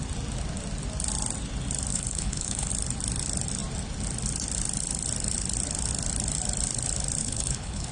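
Small 12 V DC motor spinning its propeller at low speed, around 800 RPM, with a steady faint whir. A high rattling hiss comes in about a second in and keeps coming and going.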